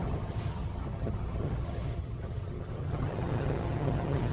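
Yamaha outboard engines of a 42-foot Freeman catamaran droning steadily while it runs at speed through rough seas, the hum getting louder about three seconds in. Rushing water and spray off the hull, with wind buffeting the microphone.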